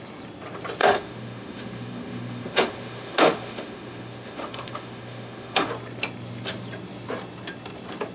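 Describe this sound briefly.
Scattered clicks and light taps of parts being handled as a projector's mainboard is fitted back into its chassis.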